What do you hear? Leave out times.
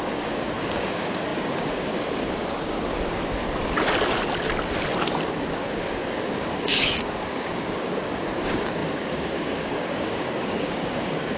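Mountain stream rushing over rocks in a steady wash of water noise.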